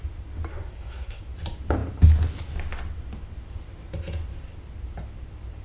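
Scattered light clicks and taps from handling a soldering iron and solder wire against a circuit board, with one louder low thump a little over one and a half seconds in.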